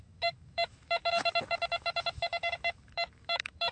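Nokta Impact metal detector giving short, pitched target beeps as a 50-cent coin is moved in front of its Black Dog search coil at about 50 cm. The beeps come singly at first, then in a fast run for about two seconds, then singly again.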